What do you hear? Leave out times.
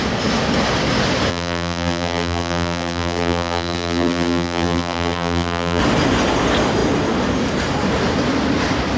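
Autorack freight cars rolling past with a steady rumble and clatter of steel wheels on the rails.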